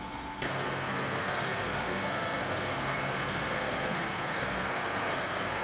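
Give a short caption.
Small USB bladeless desk fan running: a steady rush of air from the blower inside its base, with a thin high whine.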